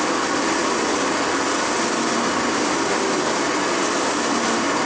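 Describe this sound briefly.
Large flatbed UV printer running while printing a plastic sheet.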